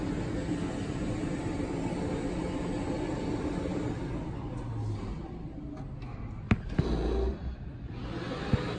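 Key-duplicating kiosk's cutting mechanism running with a steady mechanical whir, easing off past the middle, with a sharp click and a short low thump about six and a half seconds in.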